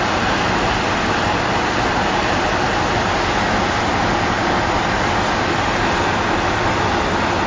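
Steady road noise of a BMW car driving at cruising speed, heard from inside the cabin: an even rush of tyre and wind noise over a low hum.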